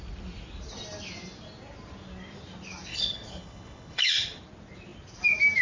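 Indian ringneck parrot calling: a softer call about three seconds in, then one loud, sharp screech a second later, and a quick run of short calls falling in pitch near the end.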